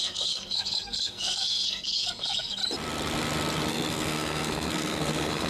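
Birds chirping and squawking in short, irregular calls for about three seconds. Then, from about halfway in, the steady drone of a small helicopter's engine and rotor in flight.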